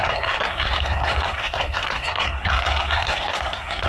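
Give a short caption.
Steady, dense patter of water, many small splashes and drips at once, with a low wind rumble on the microphone.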